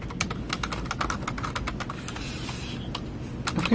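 Typing on a computer keyboard: a quick run of light key clicks that starts shortly after the beginning, thins out after about two seconds, and ends with a few last keystrokes.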